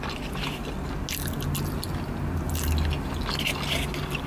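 Close-up mouth sounds of chewing soft, cheese-stuffed gnocchi, with scattered small wet smacks, plus a plastic fork picking in a plastic takeout bowl, over a low steady hum.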